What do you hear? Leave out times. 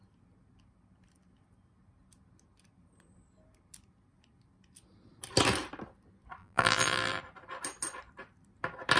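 Small brass and steel padlock parts clicking and clattering against each other while a Lockwood 334B45 padlock is put back together.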